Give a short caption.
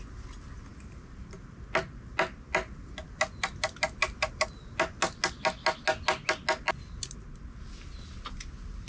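Hand saw cutting through a wooden pole.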